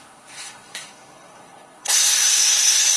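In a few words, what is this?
drill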